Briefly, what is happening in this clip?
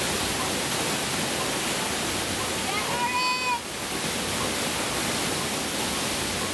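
Pumped water of a FlowRider wave machine rushing steadily up the ride surface.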